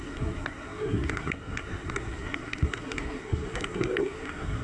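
Raindrops ticking irregularly on the boat and camera housing over a low rumble of wind and water.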